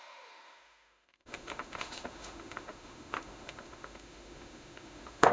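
Homend electric hand mixer's motor running, then winding down with a falling whine as it is switched off about half a second in. After a short gap come light clicks and knocks as the mixer and its beaters are handled, with one sharp knock near the end.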